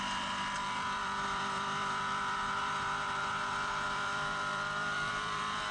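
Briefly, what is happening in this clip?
Citroën ZX Dakar's engine heard from inside the cabin, running hard on track with its note slowly climbing under acceleration.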